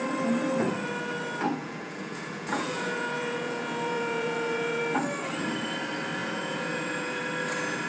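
Telescopic dock leveller running as its lip slides out: a steady machine whine of several tones that step in pitch a few times, with small knocks about one and a half and two and a half seconds in. The whine is most likely the leveller's hydraulic pump motor.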